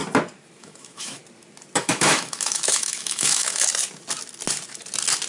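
Plastic wrapping on a new pack of top loaders (rigid plastic card holders) crinkling and tearing as it is opened, starting about two seconds in, with a sharp click near the end.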